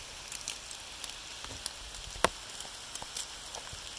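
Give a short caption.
Steady rain hiss with irregular sharp ticks of single drops landing, a few of them much louder than the rest.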